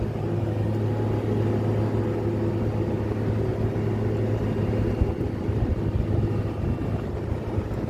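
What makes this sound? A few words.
tractor engine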